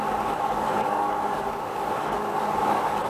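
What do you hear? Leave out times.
Steady road and engine noise inside a moving car's cabin on an asphalt highway.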